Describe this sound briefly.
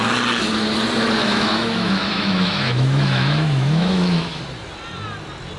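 Engine of a modified off-road competition 4x4 revving hard under load on a dirt climb, its pitch rising and falling with the throttle.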